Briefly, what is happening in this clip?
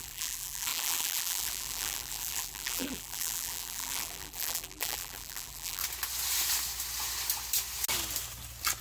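Dry leaf litter crunching and rustling as a long-handled digging tool is jabbed into the ground.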